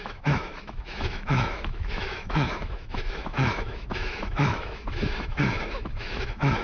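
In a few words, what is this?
treadmill running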